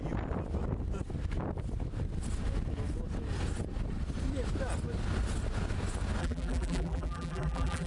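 Steady low rumble of wind and rubbing on the microphone of a camera carried against clothing, with scraping knocks throughout and muffled voices underneath.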